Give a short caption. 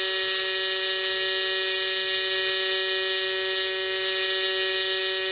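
AC TIG welding arc on thin aluminum from an Everlast 210EXT set to a triangle waveform at about 200 Hz AC frequency.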